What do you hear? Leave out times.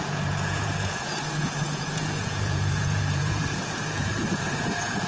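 Kubota L4018 tractor's diesel engine running steadily as it drives a rear rotary tiller through the soil.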